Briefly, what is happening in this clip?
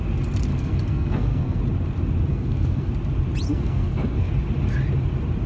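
Steady low rumble of a car's engine and tyres heard from inside the cabin while driving, with a few faint ticks.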